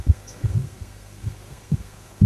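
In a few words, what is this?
microphone thumps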